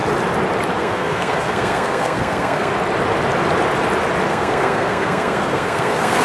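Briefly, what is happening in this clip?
Small sea waves washing in and out over wet sand at the shoreline, heard close up as a steady rush and fizz of shallow surf.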